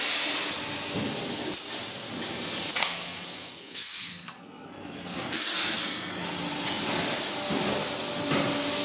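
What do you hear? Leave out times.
Sunbun SK 140T servo-motor plastic injection molding machine running its paint-bucket molding cycle: a steady mechanical hum with faint tones, broken several times by loud bursts of hissing air.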